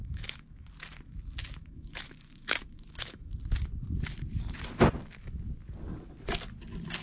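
Footsteps crunching on a gravel trail, about two steps a second, over a low rumble.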